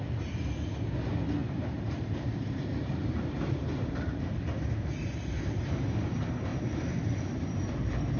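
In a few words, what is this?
freight train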